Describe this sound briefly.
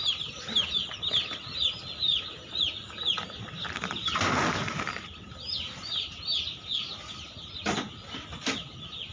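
A crowd of day-old chicks peeping continuously, many high, short, falling chirps overlapping.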